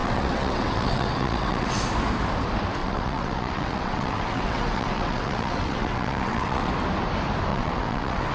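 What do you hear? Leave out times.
Steady road traffic on a busy city avenue: cars, buses and trucks passing in a continuous rumble.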